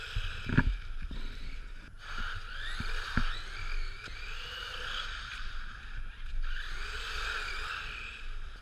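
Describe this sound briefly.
Electric motor of a Himoto radio-controlled dune buggy whining, its pitch rising and falling again and again as it speeds up and slows down, over a steady rushing noise and low rumble.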